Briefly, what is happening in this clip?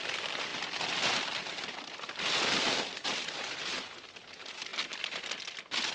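Camping gear in fabric bags rustling and crinkling as it is handled and pulled out, in uneven surges with short pauses.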